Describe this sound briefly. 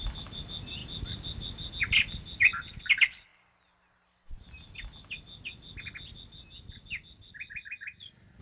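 Birds chirping in quick runs of short notes over a steady high-pitched buzz, with a low rumble underneath.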